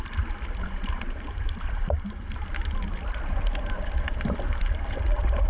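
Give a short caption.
Underwater sound of a shallow coral reef: a steady low water rumble with many scattered sharp clicks.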